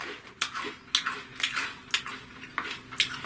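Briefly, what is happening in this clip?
Himemaru fried rice cracker crunching as it is chewed, an irregular run of sharp, crisp crackles.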